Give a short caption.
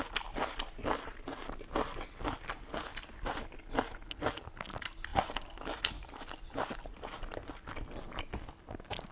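Close-up crunching and chewing of crisp, charred flatbread.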